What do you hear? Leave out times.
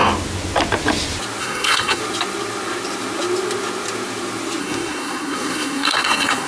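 Metal parts of a stainless-steel moka pot knocking and scraping as they are handled: a string of short clicks.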